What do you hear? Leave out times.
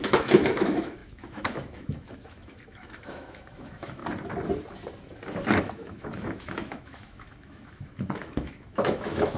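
Young puppies giving a few short whimpers and yips.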